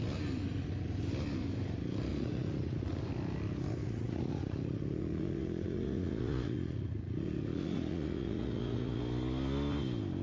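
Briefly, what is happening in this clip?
Pit bike engine heard from on the bike, revving up and dropping back repeatedly as it accelerates and shifts gears, its pitch rising and falling again and again.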